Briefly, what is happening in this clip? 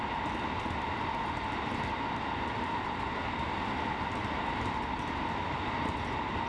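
JR West 207 series electric train running at steady speed through a tunnel, heard from inside the cab: a constant roar of wheels on rail with a steady high whine running through it.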